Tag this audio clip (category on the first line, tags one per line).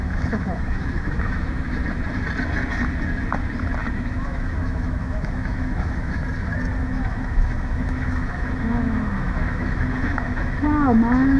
Soundscapes > Nature
sound-installation
artistic-intervention
raspberry-pi
phenological-recording
alice-holt-forest
natural-soundscape
weather-data
Dendrophone
field-recording
nature
data-to-sound
soundscape
modified-soundscape